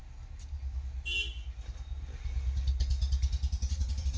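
A motor vehicle going by, its low engine rumble swelling and then fading, with a brief horn toot about a second in.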